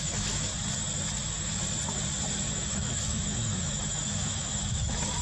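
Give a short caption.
Steady high-pitched insect drone, with a low rumble underneath and a few faint clicks.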